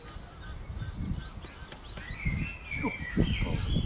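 Birds calling repeatedly in short chirps and honking calls, busiest in the second half, over low gusts of wind on the microphone.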